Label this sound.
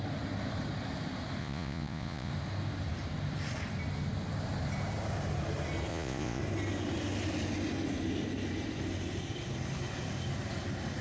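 freight train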